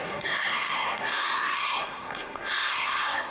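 A crowd cheering with many high-pitched shouts and yells overlapping, rising about half a second in, easing briefly, then swelling again: cheering a gymnast's release move on the uneven bars.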